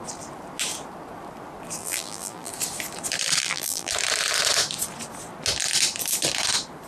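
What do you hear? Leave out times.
A gloved hand handling a soft vinyl Mechagodzilla figure, turning its head and working the jaw: a run of short rubbing, creaking and clicking sounds.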